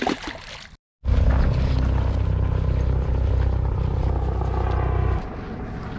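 A small bass splashing back into the water as it is released. After a cut, heavy wind rumble buffets the microphone, easing about four seconds later.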